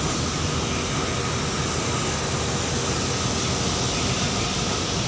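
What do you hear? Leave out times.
A workboat's engine running steadily under way: a constant drone with a faint steady whine over it and no change in speed.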